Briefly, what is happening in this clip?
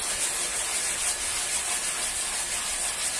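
Stiff hand brush scrubbing a soapy, wet rug pile: a steady wet scratching.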